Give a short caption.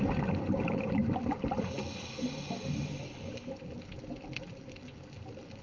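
Scuba diver breathing through a regulator underwater.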